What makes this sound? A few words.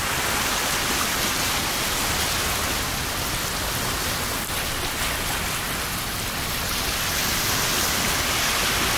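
ambient noise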